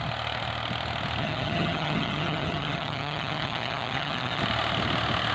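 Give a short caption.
Ford 4000 tractor engine running steadily under load as it pulls a disc ridger through tilled soil.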